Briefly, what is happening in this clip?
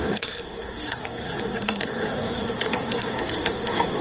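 Scattered clicks and light knocks of climbing hardware, rope and gloved hands against a tree trunk, over a steady low hum.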